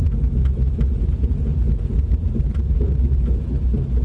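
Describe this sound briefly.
Steady low rumble of wind buffeting the cockpit camera's microphone, with a few faint clicks.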